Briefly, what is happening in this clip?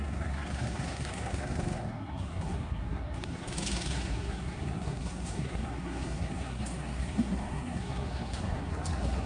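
Diesel locomotive hauling a passenger train, its engine running with a steady low rumble that grows louder as the train draws near.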